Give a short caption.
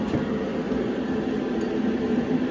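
A steady low machine hum, with a few sharp metal clicks and clanks from work on the old engine's clutch bolt.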